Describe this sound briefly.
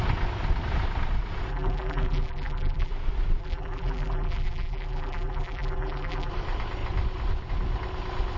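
Bukh Juno tractor's diesel engine running steadily while pulling a mounted plough through stubble.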